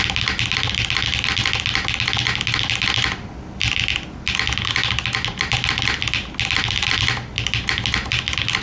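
Fast typing on a plateless Martingale custom mechanical keyboard with Gateron Summertime linear switches and GMK ABS keycaps: a dense stream of keystrokes that stops briefly a little after three seconds in and again just after four, with a couple of shorter gaps later.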